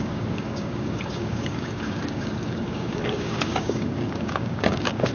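Water from a garden hose spray nozzle rinsing a car's wet alloy wheel and tyre, a steady splashing rush with scattered sharp drips and splashes.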